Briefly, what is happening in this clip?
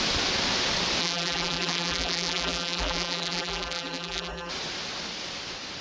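Running water of a river flowing over rocks, a steady rushing hiss.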